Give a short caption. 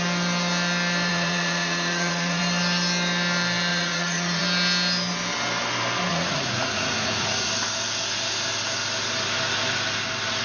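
Tormach CNC mill spindle running a carbide end mill through aluminium, a steady cutting whine with several tones.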